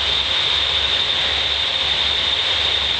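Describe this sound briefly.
KiHa 185 series diesel railcar's engines idling with a steady low throb.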